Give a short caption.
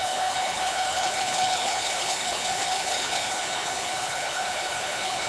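HPE ProLiant DL380p Gen8 server's cooling fans running during the power-on self-test at boot.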